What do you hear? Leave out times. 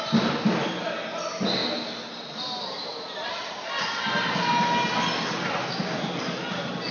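A basketball being dribbled on the court.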